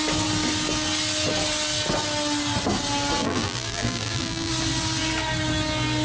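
Steady, loud hissing noise with a low hum under it and faint regular ticks, a little under two a second. The hiss thins about three-quarters of the way through.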